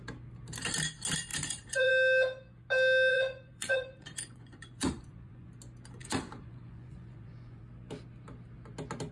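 Fire alarm horn sounding two half-second blasts a second apart and a short third that cuts off, with sharp plastic and metal clicks from the pull station's handle and cover being worked around them.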